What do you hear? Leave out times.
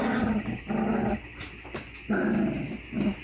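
Several doodle puppies play-growling and yipping while they wrestle.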